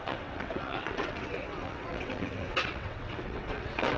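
Skateboard wheels rolling on a concrete path, a steady rumble with a few sharp clicks along the way.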